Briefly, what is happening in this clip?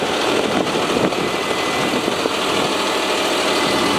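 Engines of military pickup trucks running.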